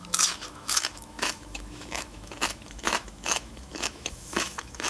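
Fresh cucumber stick being bitten and chewed close to the microphone. There is a run of crisp, wet crunches, roughly two a second, that are loudest in the first second and a half and then get softer as the chewing goes on.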